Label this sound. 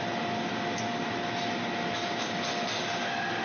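welding machine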